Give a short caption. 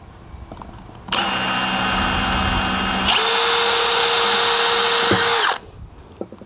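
Milwaukee M18 cordless drill with a 3 mm pilot bit drilling pilot holes into a boat deck for a cleat, in two bursts.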